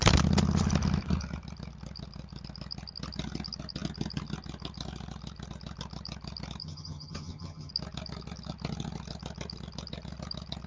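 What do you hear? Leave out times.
Harley-Davidson Iron 883's air-cooled V-twin exhaust.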